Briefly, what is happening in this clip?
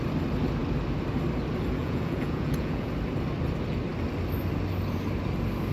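Cabin noise inside a Scania city bus on the move: a steady low rumble of engine and rolling noise.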